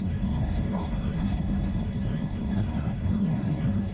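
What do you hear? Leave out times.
A steady high-pitched, pulsing insect trill like a cricket runs over a low steady hum. A few short calls break in.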